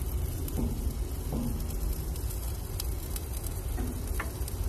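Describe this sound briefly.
Marinated chicken pieces and vegetable skewers sizzling on a charcoal grill over a steady low rumble, with a few faint clicks.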